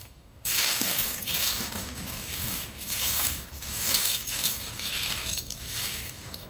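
Steel square-link snow tire chains rattling and clinking irregularly as they are dragged across a concrete floor and pushed behind a truck tire, starting about half a second in.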